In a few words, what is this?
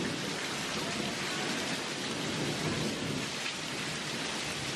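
rain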